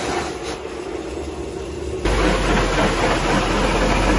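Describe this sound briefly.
High-pressure washer jet blasting mud off the underside of a Jeep, a steady hiss of spray striking the chassis, muffler and axle that swells and dips as the wand moves.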